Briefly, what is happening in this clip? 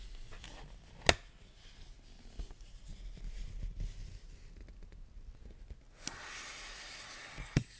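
Apple Watch Series 3 cardboard box, paper sleeve and sport band handled by gloved hands: cardboard and paper sliding and rubbing, with scattered sharp taps and clicks as pieces are set down.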